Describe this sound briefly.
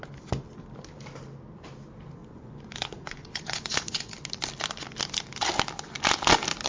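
Cellophane wrapper of a trading-card cello pack crinkling and tearing as it is opened by hand.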